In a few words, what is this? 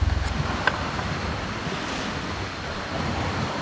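motor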